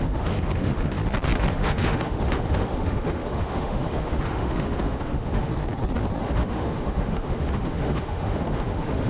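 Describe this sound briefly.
Express passenger train running at speed, heard from on board: steady rumble of wheels on track with wind buffeting the microphone.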